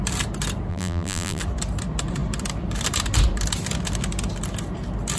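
Plastic 3x3 Rubik's cube being turned by hand, its layers clicking and clacking in quick, irregular runs of turns, with one heavier knock a little over halfway.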